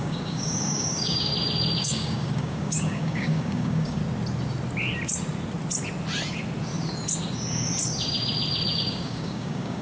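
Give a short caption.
Birds chirping and calling: sharp, high, short chirps.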